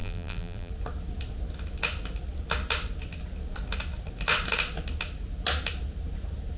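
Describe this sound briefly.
Wood fire burning in a home fireplace, crackling and popping at irregular intervals, with a few sharper, louder pops, over a low steady rumble.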